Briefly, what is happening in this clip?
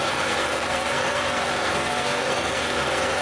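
16mm film projector running: a steady mechanical whir and hum that stays even throughout.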